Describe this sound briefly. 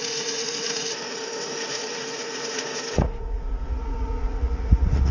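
Electric arc welding a nut onto a steel threaded rod.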